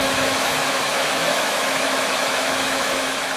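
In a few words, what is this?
stream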